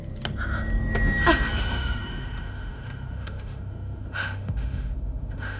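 A woman's tense breathing and sighs, a few separate breaths, over a steady low rumbling drone, with a few faint clicks and a brief high tone about a second in.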